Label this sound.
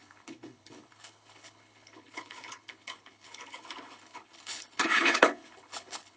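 drill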